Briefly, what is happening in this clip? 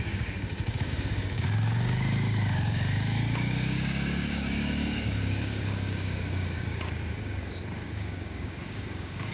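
Motorcycle engine running at low speed, its pitch and loudness rising and falling with the throttle.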